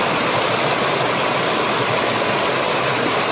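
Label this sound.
waterfall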